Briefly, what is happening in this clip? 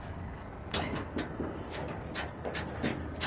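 Hand wrench clicking and clinking against galvanized steel fittings while bolts are turned: a string of sharp metallic clicks.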